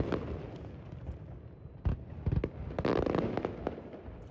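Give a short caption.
Aerial fireworks exploding in volleys of sharp bangs, each volley trailing into crackle and echo.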